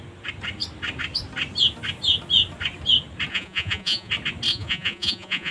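A bird calling in a fast series of short, high, sharp notes, about five a second, some sliding in pitch.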